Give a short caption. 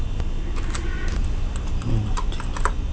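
Scattered small clicks and taps of hand tools against a car radio's circuit board and metal chassis while a tiny bulb is desoldered, over a steady low hum.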